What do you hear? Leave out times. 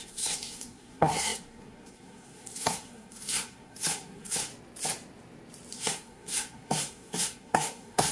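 Chinese cleaver chopping scallions on a bamboo cutting board.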